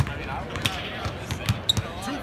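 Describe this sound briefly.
Several basketballs bouncing on a hardwood court.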